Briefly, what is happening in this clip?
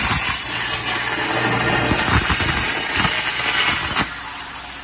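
CNC plasma cutter torch cutting steel plate.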